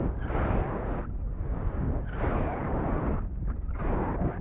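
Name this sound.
wind noise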